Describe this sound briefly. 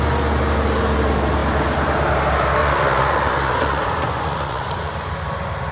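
Heavy semi-trailer trucks passing on a motorway: a steady low engine rumble under tyre and road noise.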